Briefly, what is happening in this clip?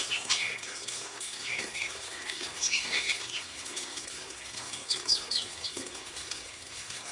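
Several songbirds chirping and whistling in short, quick notes, many sweeping down in pitch, one after another throughout. Under them runs the steady hiss of flowing water.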